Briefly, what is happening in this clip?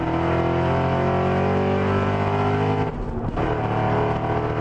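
Supercharged Holden VE SS-V ute's V8 idling.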